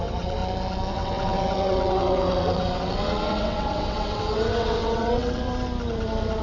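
Electric RC Slow Boat model airplane's motor and propeller whining in flight, the pitch falling and rising several times as it passes and climbs.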